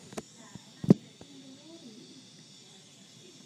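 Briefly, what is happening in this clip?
Steady hiss of air from a neonatal incubator's breathing equipment.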